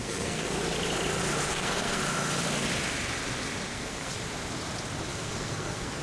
City Street Ambience
A field recording took with two Samson CO2 in a narrow spaced pair arrangement from a balcony at the 1st floor in Roma, Italy.